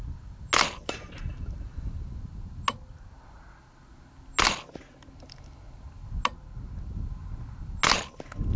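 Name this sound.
suppressed rifle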